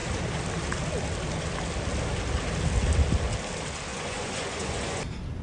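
Rain and fast-running floodwater hissing over a flooded city street, with a deeper vehicle rumble swelling about three seconds in. The hiss cuts off suddenly near the end, leaving only a duller low traffic rumble.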